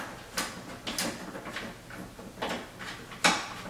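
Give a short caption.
A string of short clicks, rattles and rustles of small parts being handled: screws picked out and threaded by hand into the mounting holes of a car's front splitter.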